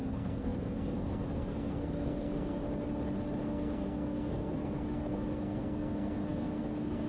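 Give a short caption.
Volvo B7TL double-decker bus's engine cooling fan giving a steady wailing, hoovering whine over the diesel engine's rumble.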